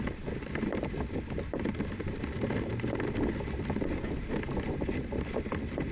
Dual contact microphone recording of a small flag-pole near an entrance to a gas station store. The wind is turning the flag sideways, rotating a plastic pole in it's socket. Recorded using ZOOM H5.